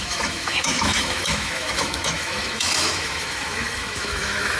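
Metal tongs and hard crab-leg shells clicking and knocking against a stainless steel pot as snow crab legs are settled in. About five sharp clicks come in the first three seconds, over a faint steady hiss.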